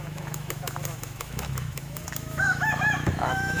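A rooster crowing, one long call that starts a little past halfway through, preceded by a few light clicks.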